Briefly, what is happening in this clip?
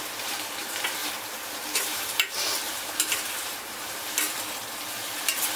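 Paneer in a thick masala gravy sizzling in a stainless steel kadai over high heat while a steel spoon stirs and scrapes the pan, with frequent light metal-on-metal clicks. The sizzle is the last of the water being cooked off so the gravy dries down.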